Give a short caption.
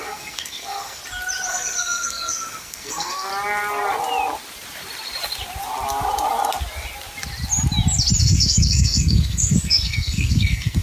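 Cattle mooing several times, with small birds chirping high and thin between the calls.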